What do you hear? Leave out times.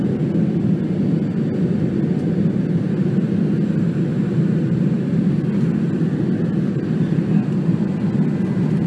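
Jet airliner cabin noise in flight: a steady, low, even drone with no changes.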